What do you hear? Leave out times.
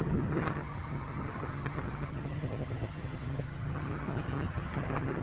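Road and engine noise inside the cabin of a moving Toyota Roomy: a steady low rumble with tyre and wind noise.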